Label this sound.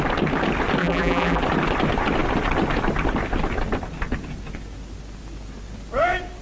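applause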